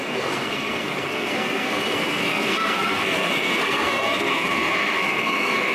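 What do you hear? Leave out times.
Red double-deck regional push-pull train pulling into the platform, cab car first: a steady rumble and hiss that grows louder as it comes alongside.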